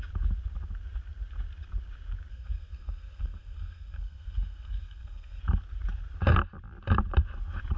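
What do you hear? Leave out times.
Running noise on a runner's body-worn action camera.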